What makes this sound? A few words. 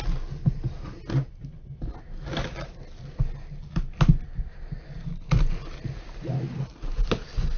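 packaging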